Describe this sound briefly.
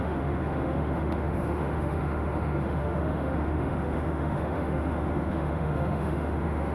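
Steady cabin noise of a jet airliner at cruise, heard from a window seat: the even rush of air and jet engines, with a strong low drone underneath.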